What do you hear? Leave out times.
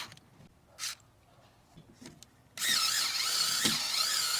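Channellock Rapid Fire cordless power screwdriver turning a screw in metal.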